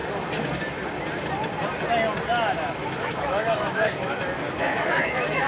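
Background voices talking over the low, steady idle of a light pro stock pulling tractor sitting at the line.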